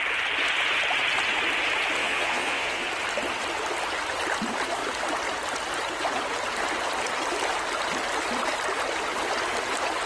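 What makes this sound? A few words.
stream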